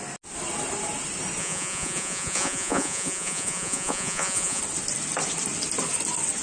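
Sliced onions and whole spices frying in hot oil in a pan, sizzling steadily. A metal slotted spatula scrapes and clicks against the pan now and then, sharpest about three and almost four and a half seconds in. The sound drops out briefly just under half a second in.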